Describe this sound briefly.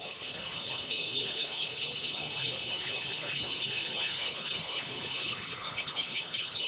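Many motorcycle horns honking at once in a continuous, overlapping din over the running engines of a long line of small motorcycles.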